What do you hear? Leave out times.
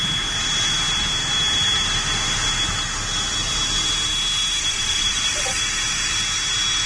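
Steady machine noise.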